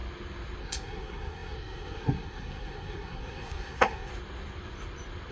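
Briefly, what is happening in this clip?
Cardboard trading-card box being handled and opened: about five short knocks and taps as the box is set down and its sleeve and lid come off.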